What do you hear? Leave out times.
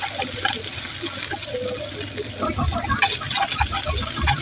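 Green beans and pepper strips sizzling in a nonstick frying pan while being stirred with a spatula, with light scrapes and taps of the spatula against the pan.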